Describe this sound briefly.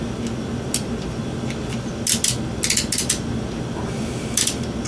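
Sharp metallic clicks from a small hand screwdriver and its bit being fitted and twisted together.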